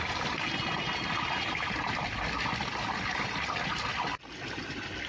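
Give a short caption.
Spring water pouring from a pipe spout and splashing onto rocks.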